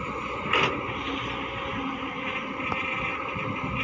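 Diesel engine of a Cat crawler excavator running steadily under load as it digs, with one short loud knock a little under a second in.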